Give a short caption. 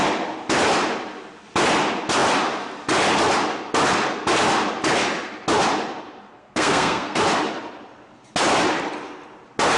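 Gunshots at an indoor shooting range, each a sharp crack with a ringing echo off the range walls.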